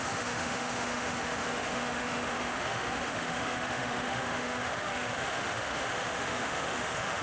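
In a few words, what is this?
truck engine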